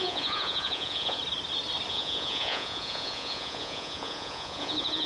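Outdoor ambience: a steady high-pitched chirring that pulses louder shortly after the start and again near the end, with faint scattered calls.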